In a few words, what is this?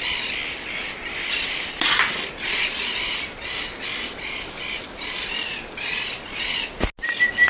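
air rifle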